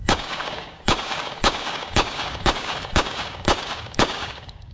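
Eight shots from a Smith & Wesson M&P Shield 2.0 9mm pistol at a steady pace of about two a second, each with a short ringing tail. The pistol is firing handloaded 124-grain flat-nose rounds and cycles them all without a stoppage.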